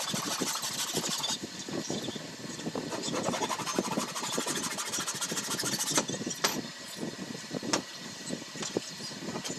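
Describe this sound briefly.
A bare hacksaw blade, held in the hand, sawing into a wooden stick in two spells of quick back-and-forth strokes.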